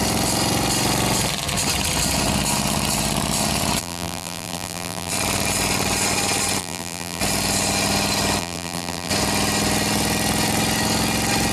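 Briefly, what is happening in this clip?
Custom chopper motorcycle's engine running as it rides alongside, its pitch climbing with the throttle.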